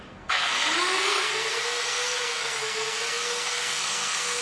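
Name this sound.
angle grinder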